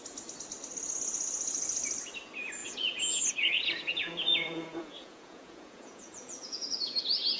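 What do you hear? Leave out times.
Birds chirping and calling in repeated bouts.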